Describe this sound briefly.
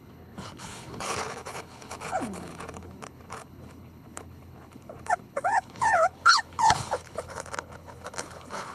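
Samoyed puppy whimpering and whining in bouts of short, high-pitched, sliding cries with pauses between them.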